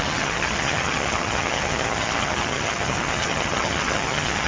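Heavy downpour: rain pouring onto lawns and a street, a steady, even hiss.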